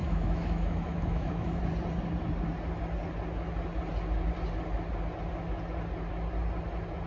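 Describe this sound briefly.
Diesel locomotive engines giving a steady low rumble with a hum.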